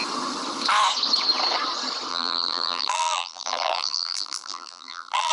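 Great crested grebe calling: four short, loud calls over a steady background hiss.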